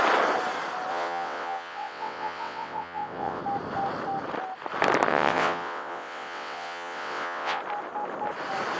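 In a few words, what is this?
variometer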